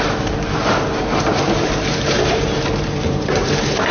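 Cardboard box being handled and its contents slid out, ending in a quick crackle of plastic wrap as the bagged chopper bowl is pulled free.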